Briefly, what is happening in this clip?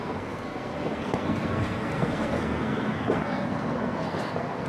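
Road traffic passing close by: two vehicles go past one after the other, each swelling up and fading away.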